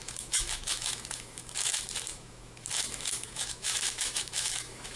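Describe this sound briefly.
MGC 6x6 magnetic speedcube being turned quickly during a solve: a continuous run of small plastic clicks and rustling scrapes from the layers, the cube freshly lubricated.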